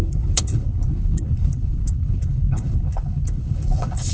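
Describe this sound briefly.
Car cabin noise while driving: a steady low rumble of engine and tyres, with scattered sharp clicks and knocks and a couple of brief hisses.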